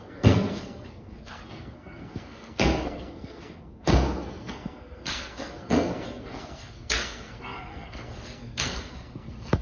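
Dull thuds of hands, feet and body landing on artificial turf during a burpee and push-up workout, about eight at irregular intervals, each with a short echo in the room.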